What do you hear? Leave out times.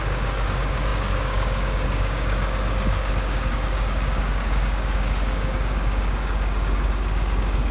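1997 Chevy C6500 tow truck's engine idling steadily.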